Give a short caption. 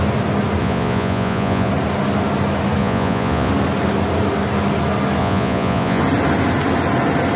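Steady, loud engine drone with a constant low hum, from vehicle and aircraft machinery running during a C-17 cargo loading.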